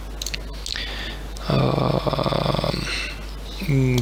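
A single mouse click about a second in, then a man's wordless, steady-pitched hum lasting over a second.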